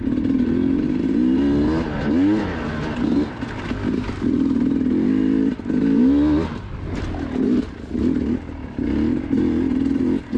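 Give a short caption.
Two-stroke dirt bike engine being ridden hard off-road, its revs rising and falling constantly, the throttle chopped and reopened many times. Clattering knocks come through over the engine.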